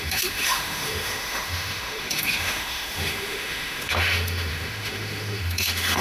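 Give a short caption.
Chicken curry being stirred with a metal ladle in a steel kadhai, with the ladle scraping and knocking sharply against the pan several times over a steady sizzle of the frying masala.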